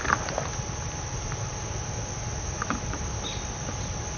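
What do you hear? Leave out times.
Crickets or other insects chirring steadily in a high-pitched drone, with a few faint short clicks and chirps scattered through it.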